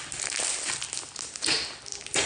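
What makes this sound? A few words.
slime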